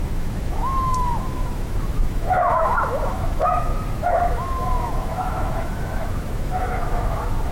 Soundscapes > Nature
Ambience Night StrangeWithDogsBirdWhistle
Record - Zoom h1n. I was interested in bird sound at night, and decided to recorded it part 1